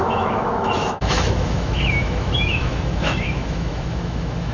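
A small songbird chirping repeatedly, short calls every half second to a second, over steady outdoor background noise. The background noise changes abruptly about a second in.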